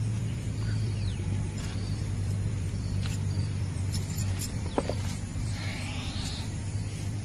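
A low steady hum, with faint rustles and small ticks of grass and weeds as wild mushrooms are picked by hand.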